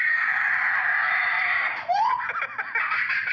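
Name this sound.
scream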